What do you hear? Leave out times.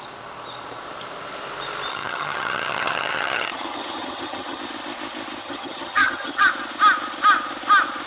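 Large-billed crow giving a quick run of about ten evenly spaced caws, which the recordist guesses is a lookout's call handing over watch before it starts feeding.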